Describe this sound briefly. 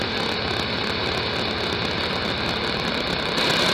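Loud, dense droning soundscape.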